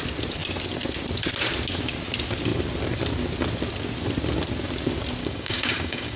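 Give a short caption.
Crackling fire.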